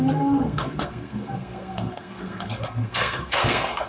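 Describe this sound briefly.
Light clicks of plastic chess pieces being set down on the board.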